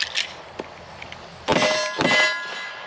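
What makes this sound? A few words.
pistol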